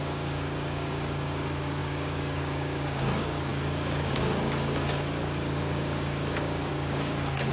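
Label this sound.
log splitter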